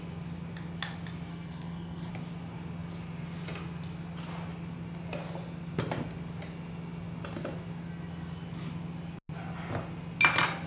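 Kitchenware being handled: scattered light clicks and knocks, then a few sharper ringing clinks near the end, all over a steady low hum.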